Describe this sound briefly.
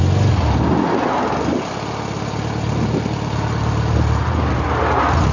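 1968 Morris Minor's four-cylinder A-series engine running, heard at the exhaust tailpipe; the note swells a couple of times.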